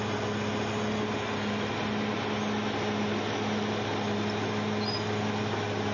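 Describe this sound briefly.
Caterpillar D6R XL crawler dozer's diesel engine running steadily as it works.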